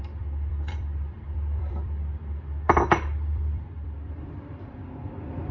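Metal spoon stirring and clinking against a ceramic bowl: a few light clinks, then two sharp clinks in quick succession about three seconds in.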